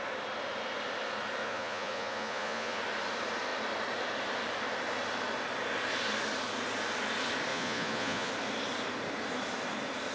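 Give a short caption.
Boeing 777-300ER's twin GE90-115B turbofans running at taxi power.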